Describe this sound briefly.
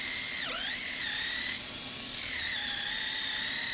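Air-driven die grinder with a carbide cutter grinding out damaged rubber in an OTR tyre sidewall.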